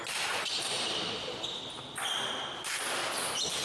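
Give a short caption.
Table tennis rally in a large hall: a celluloid ball clicking off bats and table, with short shoe squeaks on the hall floor.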